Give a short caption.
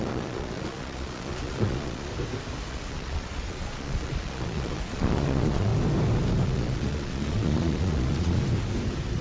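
Thunderstorm: heavy rain hissing steadily, with two long rolls of thunder.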